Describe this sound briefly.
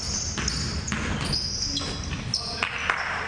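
Live basketball play in a gym: a basketball bouncing on the hardwood court with many short knocks, and players' voices calling out now and then.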